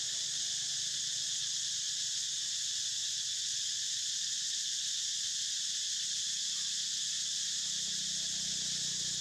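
A steady, high-pitched chorus of insects buzzing without a break, over a faint low rumble.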